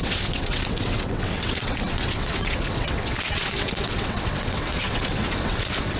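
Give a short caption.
Thin plastic bread bag crinkling and crackling as it is handled and opened, in dense irregular crackles.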